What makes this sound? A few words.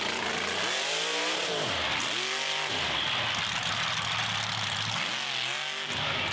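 truck engine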